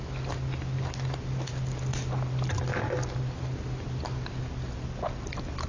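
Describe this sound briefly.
Close-miked chewing and crunching of a mouthful of sticky rice dipped in green papaya salad (som tam): wet crunches and mouth clicks at an uneven pace.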